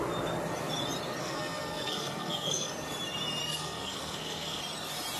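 NJ Transit Multilevel commuter train cars rolling past with a steady rumble, their wheels squealing in high, thin tones that come and go from about a second in.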